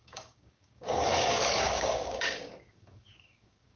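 Silver Reed knitting machine carriage pushed across the needle bed to knit a short row in hold position. It slides with a rushing sound for nearly two seconds and ends in a sharp knock. A brief click comes just before, as a needle is pushed forward by hand.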